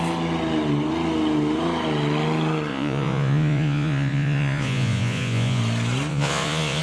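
Toyota Land Cruiser's engine revving hard under load as it climbs a steep dirt slope, the pitch wavering up and down with the revs. The note drops lower about four and a half seconds in and rises again near the end.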